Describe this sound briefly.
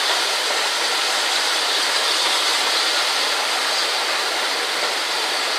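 Running noise of a steam-hauled train, the Flying Scotsman's, with wind rushing past the microphone at an open carriage window.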